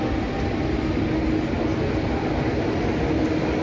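Busy city street traffic: a steady rumble of a nearby red double-decker bus and other vehicles, with a low engine hum.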